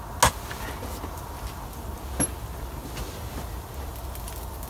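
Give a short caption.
Hammer driving nails into wooden planks.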